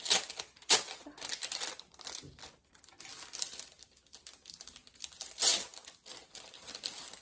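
Clothing and a fabric baby carrier rustling and rubbing in short, uneven crackles as a baby is bounced and walked about in it.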